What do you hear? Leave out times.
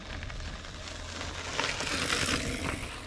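Wind rushing over the microphone of a camera on a gravel bike's handlebars, with the rumble of Goodyear Connector 50 mm tyres rolling over a gravel road.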